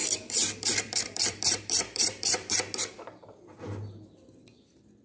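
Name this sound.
blade scraping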